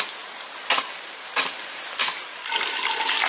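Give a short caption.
Repeated chopping blows from a hand tool.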